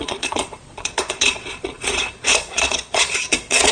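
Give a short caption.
Small metallic clicks and clinks of a hand tool on the screw and muffler as the one remaining muffler screw is worked out of a STIHL MS291 chainsaw.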